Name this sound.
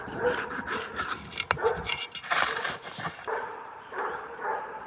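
dog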